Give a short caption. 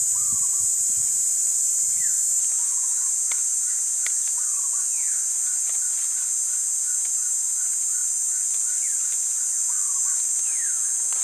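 A steady, high-pitched drone of insects calling, with short bird chirps scattered through it.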